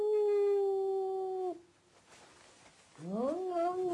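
An animal howling: one long howl that rises quickly in pitch and then holds steady before breaking off just under two seconds in, and a second howl that starts rising near the end and wavers.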